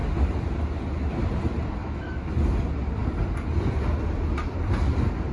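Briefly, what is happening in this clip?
An R62A New York City subway car running at speed through a tunnel, heard from inside the car: a loud, steady rumble of wheels on rail, broken by a few sharp, irregularly spaced clacks.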